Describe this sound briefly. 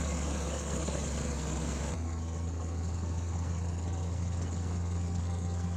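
Laverda combine harvester running steadily, a constant low engine hum with the noise of its threshing and cutting machinery; the sound shifts slightly a few times.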